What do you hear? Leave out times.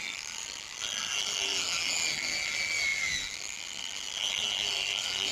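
A small power tool spinning a sanding pad, wet-sanding a plastic motorcycle headlight lens with fine sandpaper to take off yellowing and scratches. It is one stage of several grits: a high whine that dips in pitch and recovers several times, over a gritty scrubbing noise.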